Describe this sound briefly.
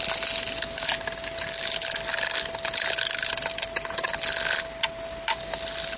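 Plaster of Paris being stirred with water in a clear plastic tub: quiet gritty scraping and small clicks of the stirrer against the plastic as the powder turns to slurry.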